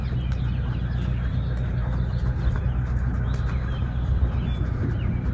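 Birds chirping now and then over a steady low rumble of outdoor background noise.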